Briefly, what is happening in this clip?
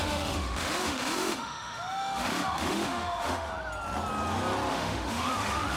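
Monster truck's engine revving hard, its pitch swooping up and down as the truck launches off a dirt ramp.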